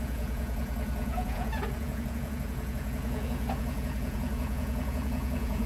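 Wrecker tow truck's engine running steadily as the truck creeps forward under load, a low rumble that comes up sharply at the start.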